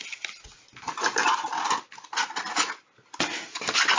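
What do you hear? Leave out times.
Hands handling trading cards in clear plastic sleeves and holders.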